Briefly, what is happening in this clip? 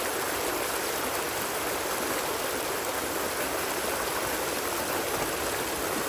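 Running water flowing steadily: an even, unbroken rush with no pauses or separate splashes.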